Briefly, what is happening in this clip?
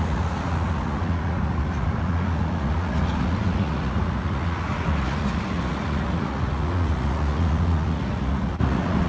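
Steady rumble of road traffic.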